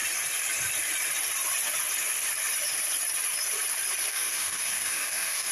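Turnip and mutton curry sizzling in a pan over the heat: a steady high hiss.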